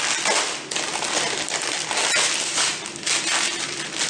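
Clear plastic bags of diamond-painting drills crinkling as they are handled, in several irregular bursts, with one sharp click partway through.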